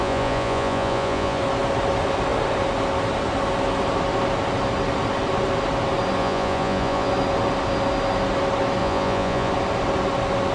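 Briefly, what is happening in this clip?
Robotic arc welding.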